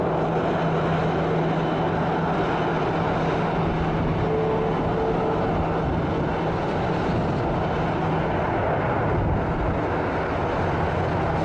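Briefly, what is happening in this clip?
Airbus A330-300 jet airliner landing: the loud, steady noise of its engines as it touches down and rolls out along the runway.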